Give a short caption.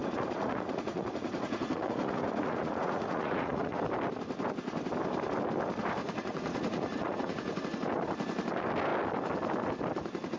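Bell UH-1 Huey helicopter's turbine and two-bladed rotor running steadily.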